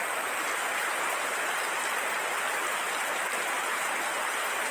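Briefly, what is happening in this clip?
Steady rain falling, an even hiss with no let-up, with now and then a single louder drop ticking out of it.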